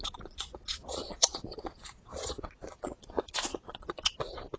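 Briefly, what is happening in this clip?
Close-miked chewing of a pan-fried green chili pepper.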